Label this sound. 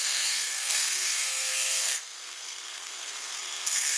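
angle grinder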